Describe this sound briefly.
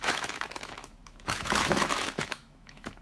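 Clear plastic packaging of a bagged squishy toy crinkling in several irregular bursts as it is handled, squeezed and turned over.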